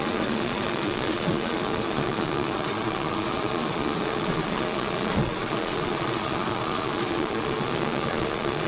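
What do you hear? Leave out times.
Old milling machine running on power from a homemade rotary phase converter, a three-phase electric motor that generates the missing phases: a steady electric motor hum with mechanical whir.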